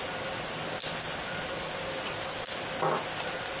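Small paper craft pieces and mini foam adhesive dots handled and pressed onto a paper box: a few faint, sharp clicks and ticks, one about a second in and a small cluster near three seconds.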